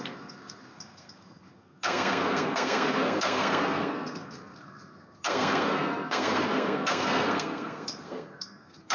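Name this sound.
pistol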